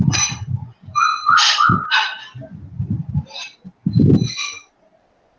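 A series of short animal cries, like a household pet's, in quick succession; the loudest comes about four seconds in.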